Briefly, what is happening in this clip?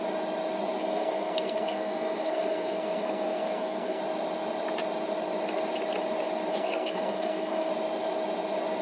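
Steady mechanical hum with one constant droning pitch, unchanging in level, with a few faint ticks now and then.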